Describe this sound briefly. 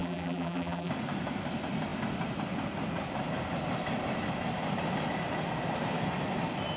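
Freight train cars (boxcars, a lumber flatcar, covered hoppers) rolling past close by: a steady, loud rumble and rattle of steel wheels on the rails.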